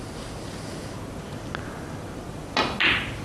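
A snooker shot: a light click of the cue tip on the cue ball, then about a second later two sharp clacks a quarter second apart as the cue ball strikes the black and the black is potted.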